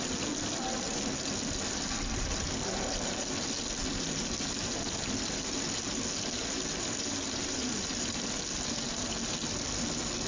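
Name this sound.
water tap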